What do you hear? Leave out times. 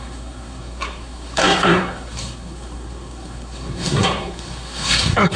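A brand-new, empty fuel tank knocking and clunking as it is handled and fittings are fastened onto it: about a dozen separate knocks at irregular intervals, each with a short ring.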